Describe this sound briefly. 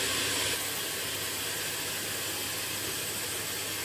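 Locally assembled band sawmill running, its blade steadily sawing lengthwise through a hardwood beam: continuous machine noise with a high hiss.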